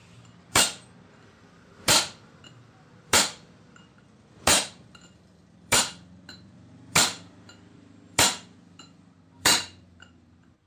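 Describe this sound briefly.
Hammer blows on a steel drift driving the ball bearing in a Shaktiman rotavator's gearbox housing.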